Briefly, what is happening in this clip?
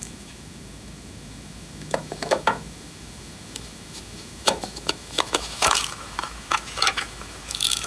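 Hands handling plastic slime containers: scattered short clicks, taps and scrapes.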